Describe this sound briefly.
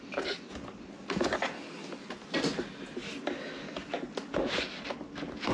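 Flat screwdriver prying at the plastic retaining tabs of a dishwasher door's control panel.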